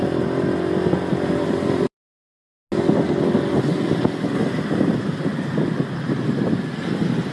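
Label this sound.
traffic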